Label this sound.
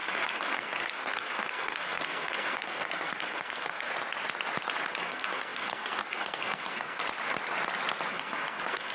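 audience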